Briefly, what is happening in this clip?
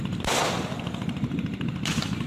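Aerial fireworks bursting overhead.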